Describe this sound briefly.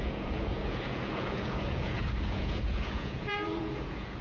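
Two ALCO diesel-electric locomotives, an NSW 44 class and a 45 class, working a passenger train, their engines running steadily under load as they approach and go past. The sound grows louder into a heavy rumble of wheels clacking over the rail joints as the carriages roll by.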